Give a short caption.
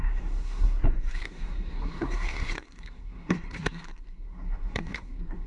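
Water rushing and slapping against the hull of a Leisure 17 bilge-keel sailboat heeled under sail in choppy water, with frequent sharp splashes of spray and a heavy wind rumble on the microphone.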